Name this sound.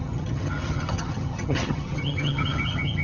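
bird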